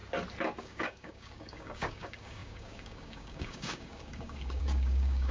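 Sap trickling and a few sharp clinks and knocks around the sap pots at a wood-fired maple sap evaporator. About four and a half seconds in, a steady low rumble comes up and stays.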